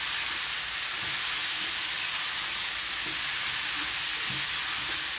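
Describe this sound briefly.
Cubed bottle gourd (upo) sizzling steadily in hot oil in a wok while a spatula stirs it, with a few light scrapes and knocks of the spatula against the pan.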